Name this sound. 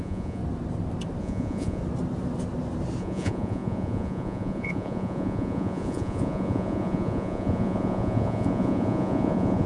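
car engine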